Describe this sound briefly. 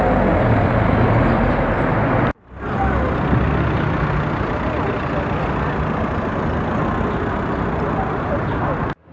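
Outdoor street ambience.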